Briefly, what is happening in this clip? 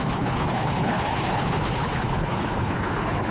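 Road traffic.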